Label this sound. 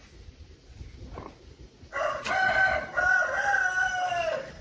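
rooster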